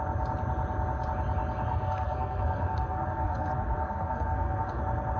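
Mini-split heat pump outdoor unit running after a compressor repair and refrigerant top-up: a steady hum with several whining tones over a low rumble.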